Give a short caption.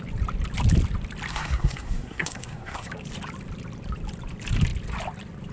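Wind buffeting the microphone over water sloshing against the hull of a small outrigger boat, with scattered light knocks.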